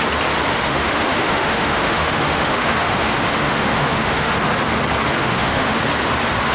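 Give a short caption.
Steady rain falling on surfaces, an even hiss with scattered small drip ticks and a faint low hum underneath.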